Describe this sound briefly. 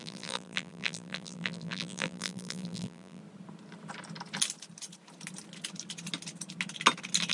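Close-up eating sounds of soy-marinated raw crab and rice: chewing and crunching of crab shell, with scattered small clicks of a spoon on a bowl. A steady low hum runs underneath.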